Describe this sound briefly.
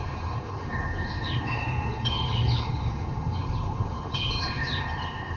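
Chimes ringing: high, clear notes at several different pitches, struck at irregular moments and left to ring on and overlap.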